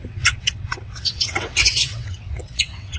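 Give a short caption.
A macaque biting into and chewing a mango: a series of sharp bites and smacks.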